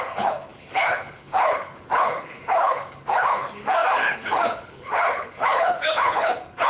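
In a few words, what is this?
dog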